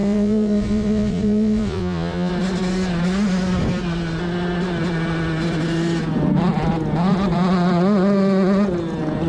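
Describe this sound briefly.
Yamaha YZ125's 125 cc single-cylinder two-stroke engine running hard at high revs while riding a dirt trail.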